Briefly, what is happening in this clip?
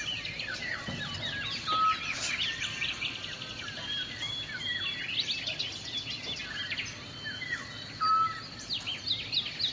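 Several birds chirping and trilling throughout.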